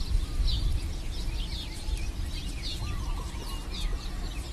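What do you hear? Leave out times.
Birds chirping softly.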